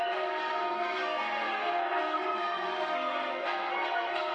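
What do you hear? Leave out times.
Church tower bells rung in full-circle change ringing: a rapid, even stream of bell strokes, several bells of different pitch following one another in rounds or changes, starting abruptly.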